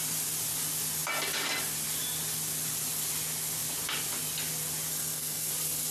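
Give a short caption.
Chicken tikka karai sizzling in a pan on a gas burner, stirred with a metal spoon that scrapes and clacks against the pan.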